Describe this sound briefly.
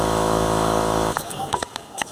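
A basketball dribbled on a concrete court.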